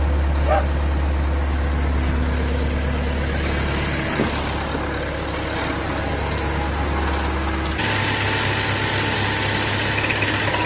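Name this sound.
tractor engine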